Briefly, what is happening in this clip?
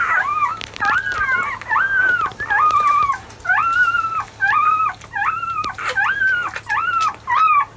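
Five-day-old Labrador Retriever puppies squealing and whimpering as they jostle to nurse from their mother.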